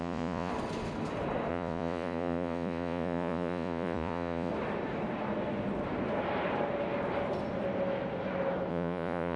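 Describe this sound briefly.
Airbus A330-200 airliner's jet engines at takeoff power.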